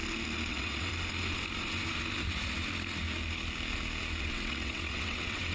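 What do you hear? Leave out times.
Racing kart engine running hard at racing speed, heard from the kart itself, its pitch swinging slowly up and down through the turns.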